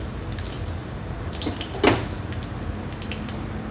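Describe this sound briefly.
Mustard seeds and dried red chillies frying in hot coconut oil in an aluminium kadai, with faint scattered crackles from the popping seeds.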